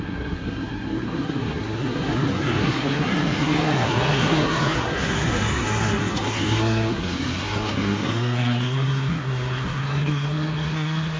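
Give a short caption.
Toyota Land Cruiser 80 Series four-wheel drive climbing a steep, loose dirt hill and passing by, its engine working under load with the revs slowly climbing and tyres crunching over the dirt.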